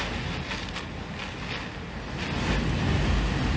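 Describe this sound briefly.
Typhoon wind blowing in strong gusts with driving rain.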